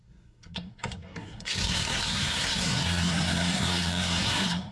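Cordless impact wrench running for about three seconds, spinning down the nut that fastens the steering center link to the Pitman arm, after a few light clicks of tools being handled.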